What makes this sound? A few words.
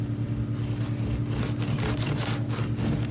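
bread knife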